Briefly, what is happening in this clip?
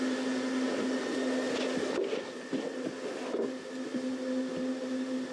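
Safari vehicle's engine idling as a steady hum.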